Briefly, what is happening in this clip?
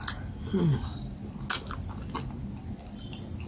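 Close-miked mouth sounds of eating fufu with peanut soup by hand: wet chewing with lip smacks and sharp clicks scattered throughout.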